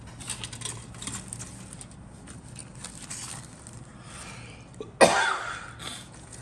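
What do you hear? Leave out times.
Plastic zip-lock bag crinkling and rustling as it is handled and opened, with small plastic model kit parts clicking and clinking together.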